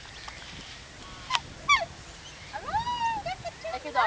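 Waterfowl calling: a sharp single call about one and a half seconds in, a quick falling series of short calls just after, then a longer call that rises, holds and falls about three seconds in.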